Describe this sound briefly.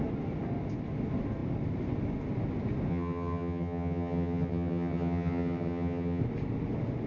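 Steady cabin noise of an Airbus A340-600 in descent, heard from a window seat beside the wing: the rumble of its Rolls-Royce Trent 500 engines and airflow.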